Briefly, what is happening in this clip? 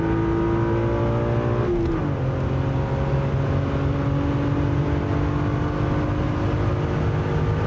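1996 BMW E36 M3's 3.2-litre S50B32 straight-six at full throttle during a 100 to 200 km/h acceleration run.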